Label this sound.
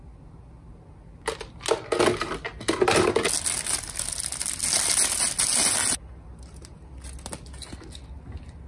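plastic bag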